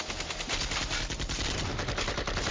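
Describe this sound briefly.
Sustained automatic rifle fire.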